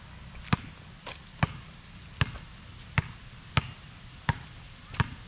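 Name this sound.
basketball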